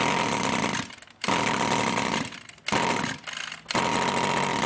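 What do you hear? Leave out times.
Stihl two-stroke string trimmer being pull-started again and again.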